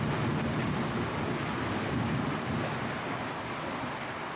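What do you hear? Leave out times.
Steady rain on a metal roof, an even hiss of drops.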